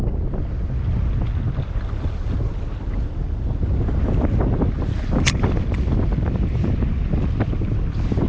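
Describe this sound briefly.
Wind buffeting the microphone at sea, a loud, rough low rumble.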